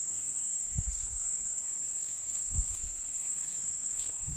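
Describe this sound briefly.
Insects chirring in one steady, unbroken high-pitched drone.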